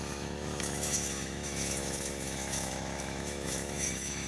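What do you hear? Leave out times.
Petrol brush cutter (grass trimmer) engine running steadily while cutting grass and weeds, its pitch wavering up and down as the head sweeps through the growth, with a hissing swish of cut grass over it.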